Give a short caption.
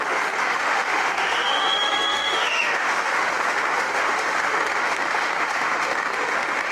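Audience applauding steadily for a barbershop quartet's performance.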